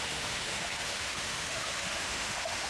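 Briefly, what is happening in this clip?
Pump-fed water running steadily down a rockery-stone garden pond cascade, splashing and trickling over the rocks and cobbles into the pond.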